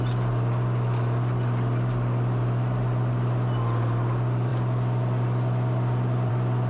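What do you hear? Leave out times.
Oliver farm tractor engine running steadily under load, towing a loaded lime spreader, with a strong low drone.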